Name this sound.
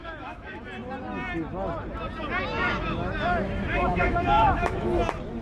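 clapping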